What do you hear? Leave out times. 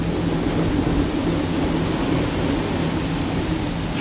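Steady faint hiss with a low hum underneath: background room tone with no distinct sound events.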